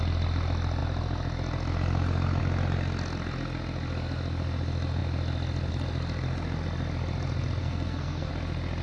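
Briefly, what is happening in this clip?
Diesel engine of a laden stone-carrying steel barge running hard against the current: a loud, steady low drone, with water rushing and splashing around the hull.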